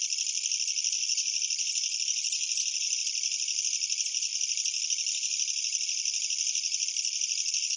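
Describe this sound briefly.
A Mecopoda niponensis katydid (철써기) singing: one unbroken, high-pitched, dense buzzing trill that holds steady without pause.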